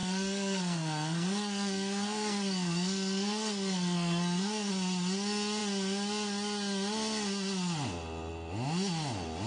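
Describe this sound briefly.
Husqvarna two-stroke chainsaw cutting into the base of a standing tree trunk at full throttle, its pitch wavering as it loads in the cut.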